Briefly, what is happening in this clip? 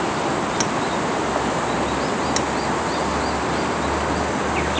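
Steady outdoor river ambience: an even rushing noise with a few faint ticks, and a low rumble that comes and goes.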